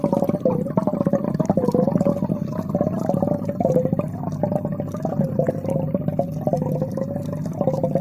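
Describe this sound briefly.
Water pouring from a pipe into a fish tank and splashing at the surface.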